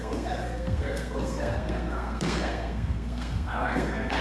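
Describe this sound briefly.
Shoes stepping on a hardwood dance floor in swing footwork: a run of soft low thuds in uneven groups, the steps of triple steps and rock steps.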